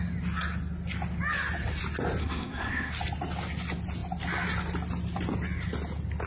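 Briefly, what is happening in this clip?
Crows cawing repeatedly over a steady low hum, with a few sharp knocks.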